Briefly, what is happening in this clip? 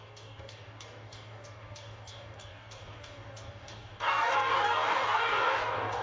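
Diesel locomotive horn on CN SD70M-2 8899, leading a freight train, sounding the grade-crossing signal: two long blasts, a short one.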